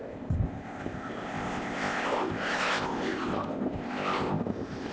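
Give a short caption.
Road vehicles passing by one after another, each a rush of engine and road noise whose pitch falls as it goes past.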